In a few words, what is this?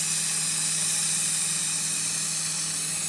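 spray paint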